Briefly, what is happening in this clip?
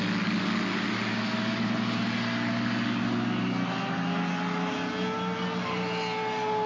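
Several race trucks' engines revving and easing off together as the field circles the track, their overlapping pitches rising and falling.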